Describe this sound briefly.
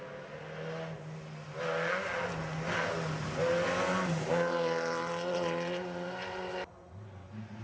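Rally cars' engines revving hard as the cars come up the stage and pass, the pitch climbing through each gear and dropping at the shifts. Several cars are heard in turn, each pass cut sharply to the next.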